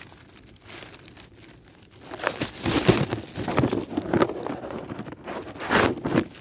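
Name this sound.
plastic bag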